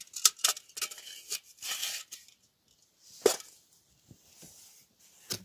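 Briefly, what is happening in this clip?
Aluminium Trangia stove parts being unpacked and set out: scattered clinks and knocks of the pots and pieces.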